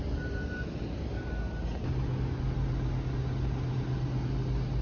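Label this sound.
backup alarm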